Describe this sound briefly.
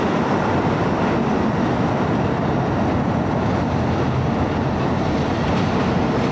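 Budd R32 subway train rumbling and clattering over the rails as it pulls away into the tunnel.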